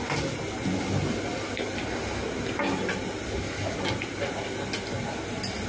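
A steel ladle clinking and knocking lightly against an iron kadhai a few times as a thin curry is stirred, with the sharpest pair of clinks near the end, over a faint steady background hiss.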